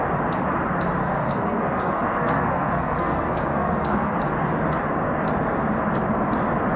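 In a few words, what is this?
bird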